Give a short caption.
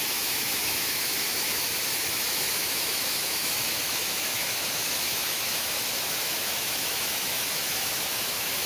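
Creek water rushing over rocks in a small cascade.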